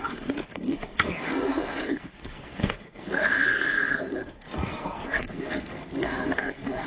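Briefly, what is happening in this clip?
Spinning fishing reel whirring and clicking in spells.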